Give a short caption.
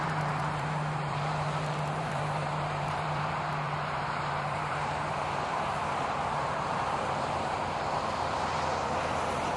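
Gulfstream business jet's two tail-mounted jet engines running at low taxi power as the jet moves past close by and onto the runway.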